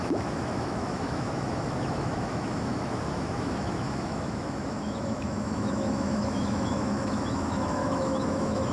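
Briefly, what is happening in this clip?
Steady outdoor background noise, a low even rumble.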